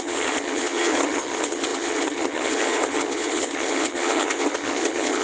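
Stick (SMAW) welding arc burning steadily on a 10-inch pipe flange: a continuous crackling sizzle with frequent small pops as the electrode burns off.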